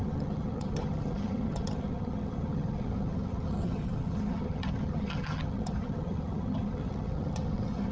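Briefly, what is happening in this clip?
Computer keyboard keys and mouse buttons clicking irregularly, in single taps and short pairs, while shortcuts are pressed and vertices are picked in a 3D modelling program. A steady low electrical hum runs underneath.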